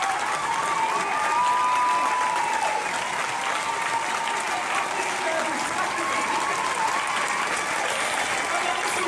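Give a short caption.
Theatre audience applauding steadily, with scattered voices whooping and cheering over the clapping.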